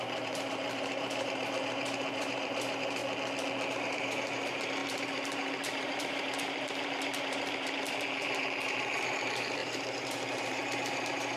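Canedy-Otto camelback drill press running steadily in its highest belt speed, out of back gear: a steady mechanical hum from the belt drive and spindle, with a light ticking repeated throughout.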